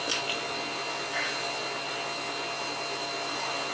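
Steady low background hiss and hum with a faint high-pitched whine, and one small click shortly after the start.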